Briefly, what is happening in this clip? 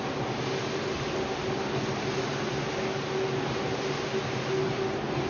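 Rotary floor scrubber with a shampoo brush scrubbing a wet, lathered rug. Its motor gives a steady, unchanging hum under the wet swish of the brush in the foam.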